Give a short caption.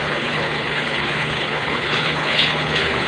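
Elliptical cross trainer in use.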